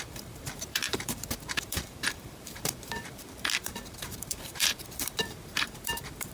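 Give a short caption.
Thin laser-cut plywood puzzle pieces clicking and tapping against each other as they are handled and slotted together.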